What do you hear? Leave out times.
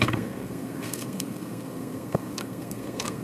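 Scattered sharp clicks and light knocks of plastic parts being handled: a cable connector unplugged from an opened HME drive-thru intercom base station and its housing moved.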